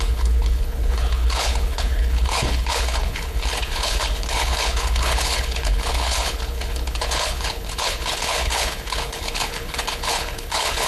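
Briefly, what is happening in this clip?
Plastic Rubik's-style puzzle cube being turned by hand: a dense, irregular run of clicking and clacking as the layers are twisted, over a steady low hum.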